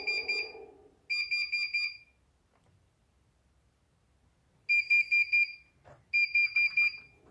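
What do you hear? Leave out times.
Bosch Serie 4 washing machine's beeper sounding its error alarm for code E:20: three sets of three fast-pulsing high beeps.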